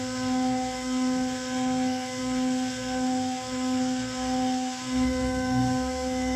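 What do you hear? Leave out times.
CNC end mill cutting Inconel 718 at a constant spindle speed: a steady pitched machining tone with overtones that swells and fades in an even rhythm.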